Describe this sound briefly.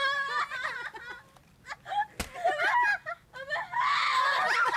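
Young women laughing and shrieking in loud bursts.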